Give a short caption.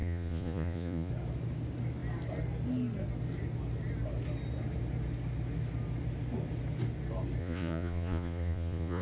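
Restaurant room tone: a steady low ventilation hum with faint background voices and a few light clicks.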